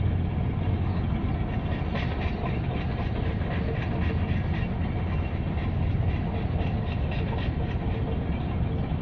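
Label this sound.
ambient rumble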